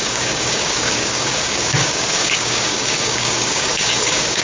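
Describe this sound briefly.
Chicken and bora long beans sizzling in a frying pan, stirred with a spatula that scrapes and clicks against the pan. A few sharper knocks of the spatula on the pan stand out.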